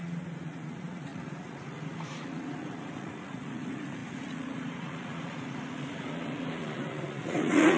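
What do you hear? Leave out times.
Road vehicle engines running steadily.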